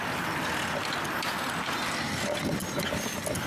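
Wind and tyre noise on a handheld phone microphone while riding a bicycle on asphalt, with a cluster of clicks and knocks around two and a half seconds in as the phone is turned in the hand.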